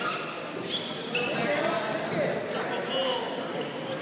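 Wrestling shoes squeaking and scuffing on the mat in short chirps as the wrestlers hand-fight, with a few sharp slaps, under voices in an echoing gym.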